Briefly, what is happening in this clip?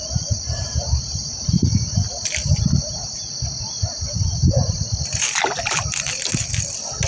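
Steady high-pitched insect chorus over the lakeside, broken by low thumps and bursts of rustling noise.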